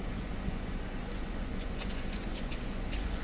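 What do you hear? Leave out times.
Steady low rumble of a vehicle engine idling.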